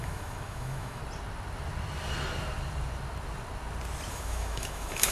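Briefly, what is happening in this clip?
Low steady background rumble.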